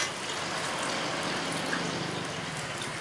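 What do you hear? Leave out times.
Spoon and fork clinking and scraping on a plate in short clicks, over a steady hiss of background noise.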